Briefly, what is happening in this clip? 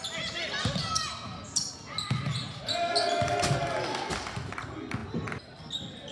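Game sound from an indoor basketball court: a basketball bouncing on the hardwood floor among indistinct shouts and chatter from players and spectators, echoing in a large gym.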